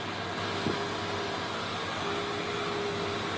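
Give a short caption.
Makita angle grinder with a flexible grinding pad running against a concrete floor edge: a steady whine with grinding hiss, the pad barely cutting into the hard concrete.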